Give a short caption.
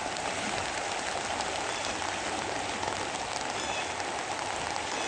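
Steady rain falling, with scattered single drops ticking close to the microphone.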